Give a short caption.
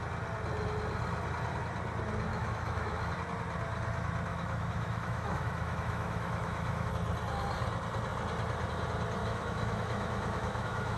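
John Deere 8310R tractor's 9.0 L diesel engine running steadily at low speed as the tractor drives slowly across gravel.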